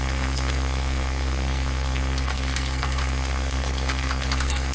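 Computer keyboard being typed on in faint, irregular keystrokes as a terminal command is entered, over a steady low hum.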